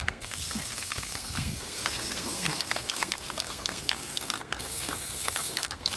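Aerosol spray paint can hissing in long sprays that stop briefly a few times, with scattered clicks.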